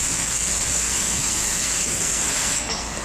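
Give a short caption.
Oxy-fuel gas cutting torch hissing steadily as it cuts through steel plate about 3 cm thick.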